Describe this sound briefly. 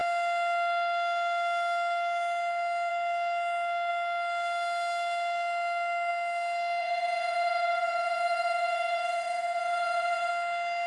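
Erick 2 hp fire siren sounding a steady full-alert tone on one held pitch.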